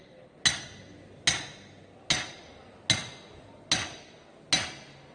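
Hammer blows driving a steel spike into a truck tyre's tread: seven evenly spaced, sharp metallic strikes a little under a second apart, each ringing briefly.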